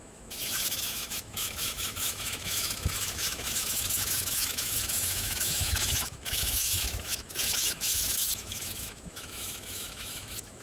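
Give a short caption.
Hand-sanding the flat of a 440C stainless steel knife blade with abrasive paper on a block, rubbed back and forth in hissing strokes.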